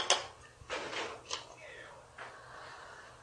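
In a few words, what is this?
exhale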